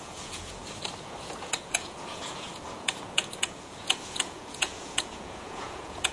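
About a dozen sharp, irregular clicks and taps from a spark plug and spark plug tester being handled on a plastic engine cover, over a steady low background hum.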